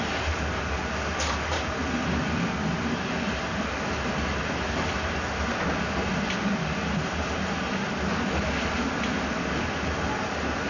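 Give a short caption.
Electric multiple unit running along the line: a steady rumble of wheels on rail with a low drone. A few sharp clicks stand out.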